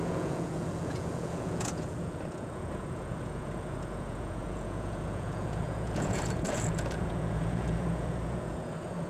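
Vehicle engine running steadily at low speed, with tyre and road noise, as picked up by a dashcam. A brief loud clatter about six seconds in.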